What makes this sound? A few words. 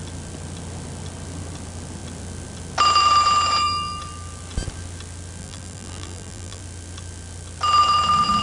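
telephone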